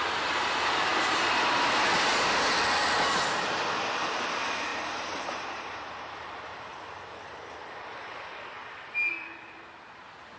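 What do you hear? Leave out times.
A single-car diesel railcar passing by.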